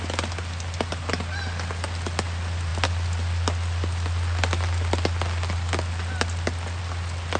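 Steady rain falling on a tarp shelter and the forest floor, with water dripping in many sharp, irregular taps over a steady low hum.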